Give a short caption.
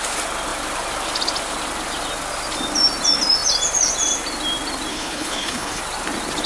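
Two songbirds singing in turn.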